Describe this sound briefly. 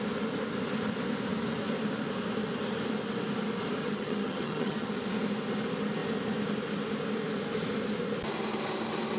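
MV-22 Osprey tiltrotor running on the ground before takeoff.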